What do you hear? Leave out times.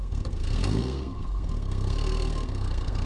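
Engine of a classic Triumph sports car, heard from inside the cabin while driving.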